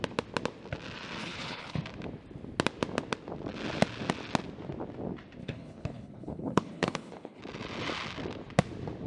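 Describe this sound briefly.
Aerial firework shells bursting in a display: many sharp bangs in quick succession.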